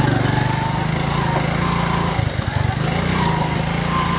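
80cc motorcycle engine running steadily under load in first gear, pulling the bike up a wet hill road, with a brief dip in its note about halfway through.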